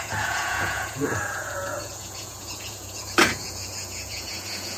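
Insects chirring in the background, with a single short, sharp knock about three and a half seconds in.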